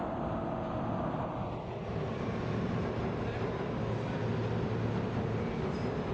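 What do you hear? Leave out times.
New York City subway train running along a station platform: a steady rumble of wheels on rail.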